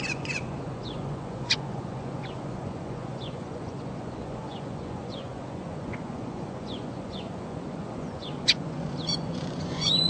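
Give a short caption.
Small songbirds chirping and calling.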